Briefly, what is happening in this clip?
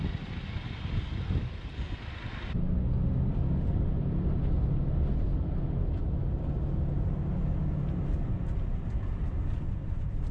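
Diesel engines of heavy-haul tractor trucks running as they pull multi-axle heavy-load trailers. The sound starts as a noisy mix with hiss.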